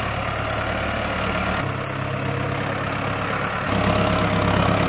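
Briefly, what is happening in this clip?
Tractor's diesel engine running while working soft, wet field soil.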